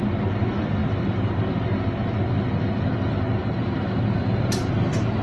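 Washing machine running with a steady low mechanical hum while pressurized water from its 3-way solenoid valve closes the rubber bellows drain valve. A few sharp clicks come near the end.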